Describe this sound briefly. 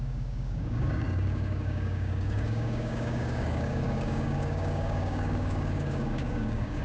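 1987 GMC 1500 pickup's engine heard from inside the cab while driving, its pitch rising and falling several times as it speeds up and eases off.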